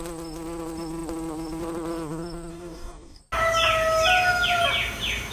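Steady buzzing of a bee, wavering slightly in pitch, that cuts off suddenly about three seconds in. Birds then sing, with a quick run of repeated downward-slurred notes.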